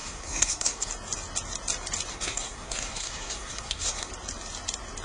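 A hockey card pack's wrapper crinkling in irregular small clicks as it is worked open by hand, a pack that is hard to open. A steady low hum runs underneath.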